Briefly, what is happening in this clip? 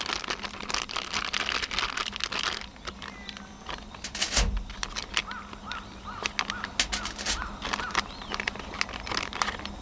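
Plastic zip bag and aluminium foil crinkling and crackling in quick, irregular bursts as marinated spare ribs are taken out of the bag by hand and laid on the foil.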